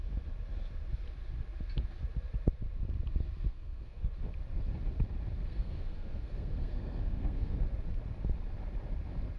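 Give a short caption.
Wind buffeting the microphone over the rush of water past a sailing catamaran's hulls as it moves through the waves at sea.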